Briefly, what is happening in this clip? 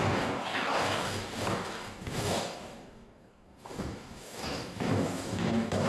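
Cardboard box scraping and rustling as a hard plastic tool carry case is slid out of it, with knocks and thumps of the case being handled and set down on the floor.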